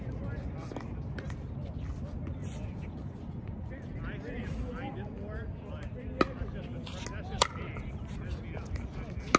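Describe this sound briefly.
Pickleball rally.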